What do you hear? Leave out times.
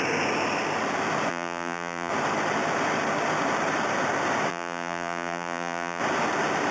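Curtiss P-40 fighter's piston engine and rushing airflow heard from inside the cockpit.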